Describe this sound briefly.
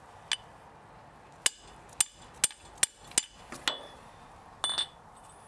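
Hammer tapping a new front differential axle-shaft oil seal into the differential housing of a Toyota 4Runner, about nine sharp metallic taps at uneven intervals, each with a short ring. The seal is being driven in bit by bit toward its 5.5 mm drive-in depth.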